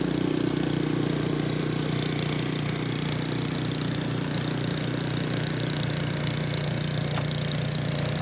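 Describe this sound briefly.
Two-stage snow blower's small gasoline engine running steadily.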